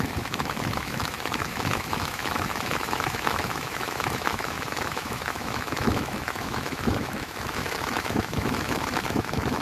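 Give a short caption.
Heavy rain falling steadily: a dense, even patter of drops striking close by.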